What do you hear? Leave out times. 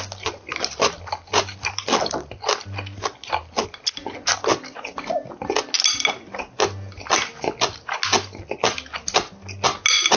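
Close-up chewing of a mouthful of gimbap and spicy ramen, with quick, irregular wet clicks.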